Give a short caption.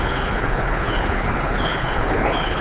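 KiHa 40-series diesel railcar idling at a standstill, a steady engine drone. A series of short high chirps repeats irregularly over it.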